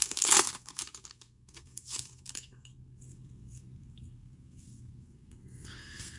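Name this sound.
card pack wrapper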